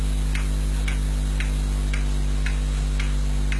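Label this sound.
clock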